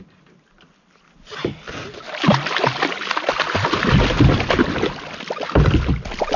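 Water splashing around a fishing kayak, with irregular knocks and rattles against the hull, starting after about a second and a half of near silence.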